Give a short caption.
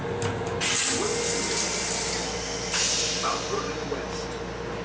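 Metro-North M7 railcar toilet flushing into its stainless-steel bowl.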